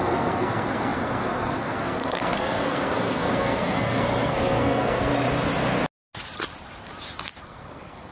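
Street traffic, with a road vehicle's engine running close by as a steady low hum. About five and a half seconds in, the sound cuts off abruptly and gives way to much quieter street ambience with a few sharp clicks and faint chirps.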